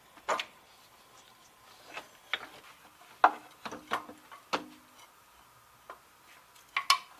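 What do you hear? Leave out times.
Hand tools and metal parts clicking, clinking and knocking irregularly while working around a car's engine.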